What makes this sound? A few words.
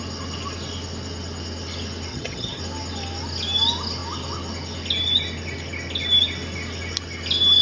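insects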